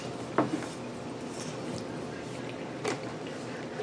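Steady room hiss with a few short soft clicks and smacks from people chewing snack cake, and light handling of a cardboard snack box near the end.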